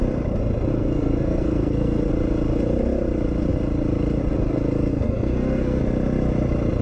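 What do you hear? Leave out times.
Husqvarna FE350's single-cylinder four-stroke engine running under load on a dirt trail, its pitch rising and falling with throttle and gear changes.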